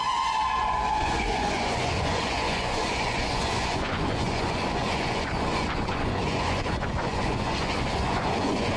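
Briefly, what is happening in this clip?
Express train hauled by a WAP-7 electric locomotive running through a station at high speed.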